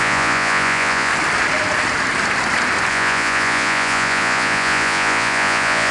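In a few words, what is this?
audience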